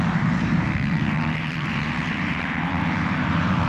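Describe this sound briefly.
Several motocross bikes' engines running hard as they race around the track, the pitch rising and falling with throttle and gear changes.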